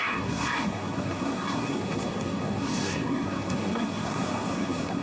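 A person chewing a mouthful of soft simmered beef, with a short noisy sound at the start, over a steady low hum.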